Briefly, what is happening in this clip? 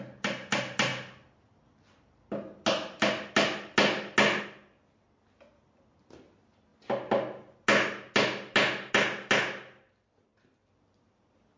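Hammer tapping small wooden wedges into the split tops of Windsor chair spindles to lock them in the glued bow: four bursts of quick taps, five or six at a time.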